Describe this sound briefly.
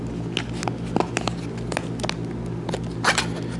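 Old plastic mobile phones clicking and clacking against each other as they are handled and set down on a pile.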